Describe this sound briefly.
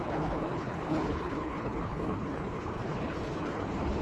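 Inside an MTR M-train car running at speed: a steady rumble of wheels on rail.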